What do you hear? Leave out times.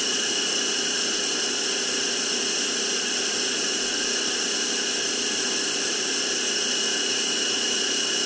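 Novete VT-DH003 cordless handheld vacuum cleaner running steadily: a constant high motor whine over a rush of air, unchanging in pitch and level.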